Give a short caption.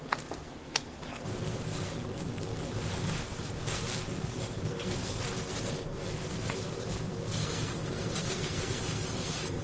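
A few light clicks.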